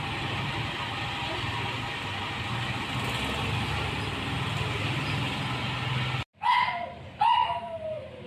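Steady background rumble with a low hum, which cuts off suddenly; then a Shih Tzu puppy yelps three times, short cries that fall in pitch, while it is held still for a vaccination shot.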